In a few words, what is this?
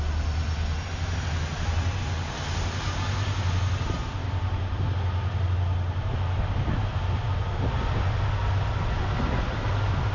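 train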